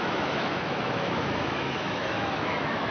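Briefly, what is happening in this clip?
Street traffic: motor scooters and cars passing close by, a steady loud mix of small engines and tyres on the road.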